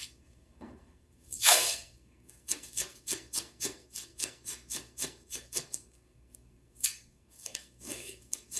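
Masking tape being handled: one longer tearing rip about a second in, then a quick run of short crisp strokes, about four a second, for several seconds, and a few more near the end.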